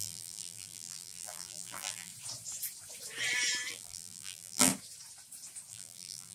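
Orange domestic cat meowing once, about three seconds in, a short high call. About a second later comes a single sharp click, the loudest sound.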